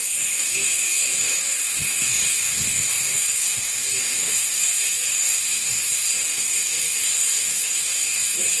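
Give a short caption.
ARC MT009 Boost rear hub freewheeling as the wheel spins, its six pawls running over a 114-tooth ratchet ring to make a steady, fine, high buzz like a bee. It is not very loud.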